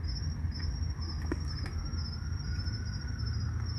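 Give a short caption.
Crickets chirping in a continuous high, pulsing trill over a steady low hum, with a few faint clicks.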